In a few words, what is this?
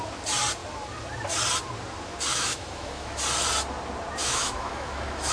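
spray can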